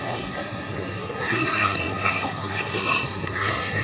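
Distant children's voices calling out over outdoor neighbourhood ambience, with a few short high calls in the second half.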